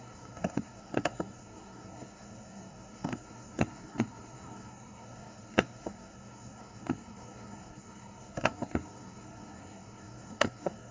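Computer mouse button clicking: sharp single clicks and quick pairs at irregular intervals of a second or two, over a faint steady electrical hum.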